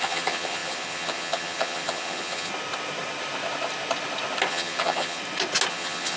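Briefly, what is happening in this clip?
A hand brayer rolling black printing ink out on a slab, giving irregular clicks and crackles.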